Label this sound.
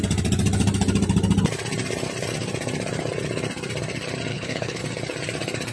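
engine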